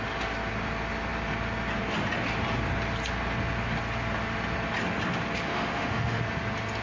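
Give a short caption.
Vertical concrete mixer pump running.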